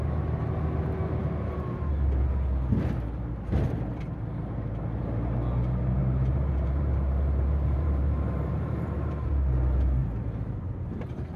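Engine and road noise heard inside the cabin of a small van as it drives, the engine's low drone shifting up and down in pitch several times. Two sharp knocks come about two and a half and three and a half seconds in.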